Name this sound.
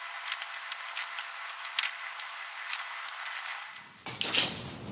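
ticks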